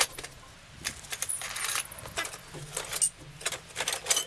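Handling noises: rustling of work gloves being pulled on, with irregular light metallic clinks from hand tools being picked up.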